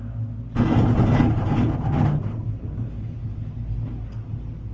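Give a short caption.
Steady low hum and rumble of a chairlift ride in motion.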